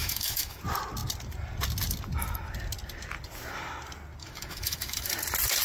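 Steel longsword sparring: scattered light clicks and taps of blades and gear, then one loud, sharp clash of blades near the end.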